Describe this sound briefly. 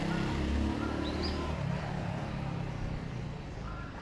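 A motor vehicle passes close by.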